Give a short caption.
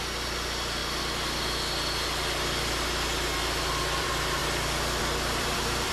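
Wood-Mizer LT40 portable band sawmill running under load, its band blade cutting through a white pine log: a steady engine note under the even hiss of the cut.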